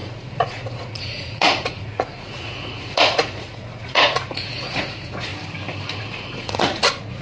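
Kitchen knife slicing green chillies on a plastic cutting board: scattered sharp knocks of the blade against the board, about ten, irregularly spaced.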